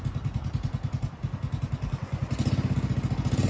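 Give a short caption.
Large Honda scooter's engine idling with a rapid, even pulse.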